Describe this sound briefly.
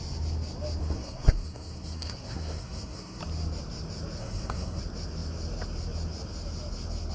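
Insects buzzing in a steady, high drone, with a low hum beneath it and a few isolated sharp clicks.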